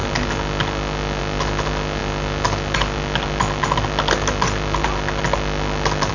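Computer keyboard keys tapped in short irregular runs as text is typed, faint, over a steady low hum.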